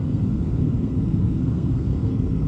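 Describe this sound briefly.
Airliner cabin noise: the steady low rumble of the jet's engines and airflow heard from inside the passenger cabin, even throughout.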